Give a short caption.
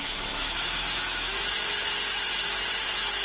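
Handling clatter and clicks of an aluminium angle rail and tape measure.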